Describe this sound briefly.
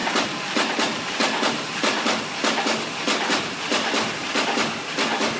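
Sheet-creasing machine running inline with a high-pile feeder and a Heidelberg Ti56 buckle folder, as sheets are fed, creased and folded.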